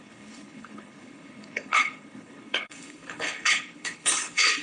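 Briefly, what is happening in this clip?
Metal kitchenware clinking and clanking: a spoon tapping a bowl as spice is added.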